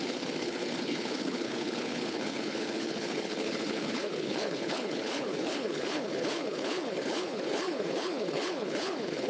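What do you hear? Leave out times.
Homemade four-stroke V8 model engine with rotary valves, running through its new 3D-printed aluminium exhaust manifolds. Its pitch rises and falls repeatedly as the throttle lever is worked by hand, with steadier stretches between revs.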